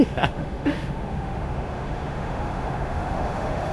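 Steady city traffic noise at a wet street intersection: a continuous low rumble and rush of vehicles on rain-wet pavement. A brief voice sound in the first second is the loudest moment.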